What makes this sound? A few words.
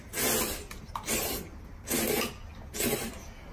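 slurping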